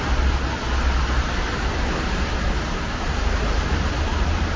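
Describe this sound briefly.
Street traffic on rain-wet roads.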